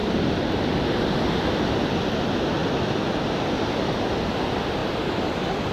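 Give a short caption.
Surf breaking and washing up a sandy beach, a steady rushing noise, with wind buffeting the microphone.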